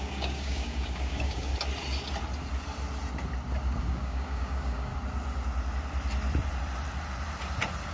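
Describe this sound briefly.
Caterpillar 320C hydraulic excavator's diesel engine running steadily as it digs soil.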